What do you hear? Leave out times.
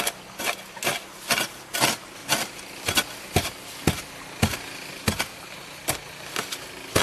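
A long-handled hoe chopping into stony soil.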